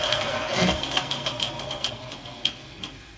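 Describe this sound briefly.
National NV-5120 cartridge video tape recorder running with its cover off: a steady mechanical whir with a fixed hum and fast, even ticking from the turning rollers and head drum, the rotation noise the owner has been trying to quiet.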